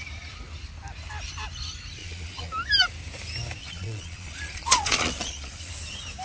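Mixed park birds calling: many short chirps and whistled glides, with one loud harsh screech a little after halfway, typical of a corella. A short call falling in pitch comes near the end, over a steady low rumble.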